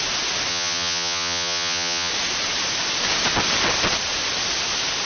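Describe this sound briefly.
Loud, steady static hiss like white noise.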